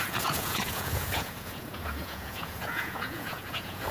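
Beagle puppies playing, with a few short, sharp yips in the first second, the loudest just under a second in, then quieter.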